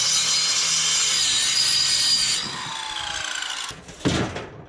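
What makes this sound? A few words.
circular saw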